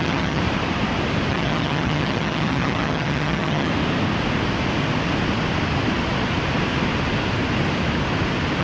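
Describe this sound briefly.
A river in flood: a steady, loud rush of fast, muddy water pouring over and around boulders.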